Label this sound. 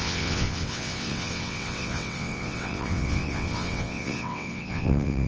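garage door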